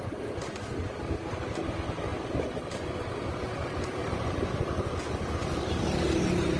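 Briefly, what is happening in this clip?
Motorcycle riding at a steady cruise, its engine running under a constant rush of road and wind noise.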